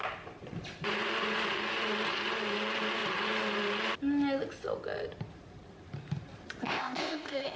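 Blender running for about three seconds as it blends a smoothie, a steady loud whir with a low motor hum that starts about half a second in and cuts off sharply. Clicks and knocks from handling the blender cup come before and after, with a sharp click near the end.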